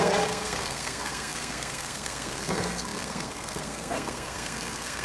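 Water ladled into a hot pan of sautéed diced potatoes, sizzling steadily. A metal ladle knocks on the aluminium pot a few times, each knock ringing briefly.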